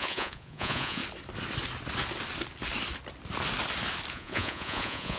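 Tissue paper rustling and crinkling as it is handled, in uneven bursts with short pauses.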